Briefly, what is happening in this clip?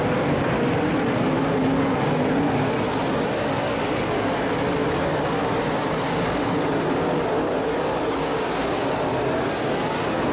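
Dirt-track modified race cars' V8 engines running hard at racing speed as the pack goes round the oval, a steady loud drone with engine notes that waver in pitch as the cars pass.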